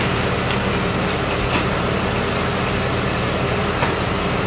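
A vehicle engine running steadily at idle: a low, even rumble with outdoor noise around it.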